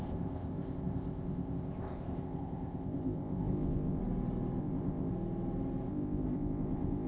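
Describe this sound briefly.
Interior of an Alstom Comeng electric suburban train under way: a steady rumble of wheels on rail and traction motors with a faint steady whine.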